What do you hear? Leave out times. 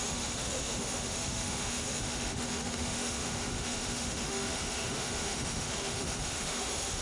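Laxman CLM-3 cylindrical grinding machine internal-grinding a bore in a ceramic workpiece: a steady hiss and high whine from the internal grinding spindle and wheel, with coolant flowing, over a constant motor hum.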